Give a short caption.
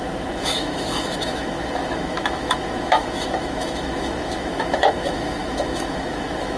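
Handling of toy parts: a black engine-housing piece being set and pressed onto a painted pressed-steel Tonka loader chassis.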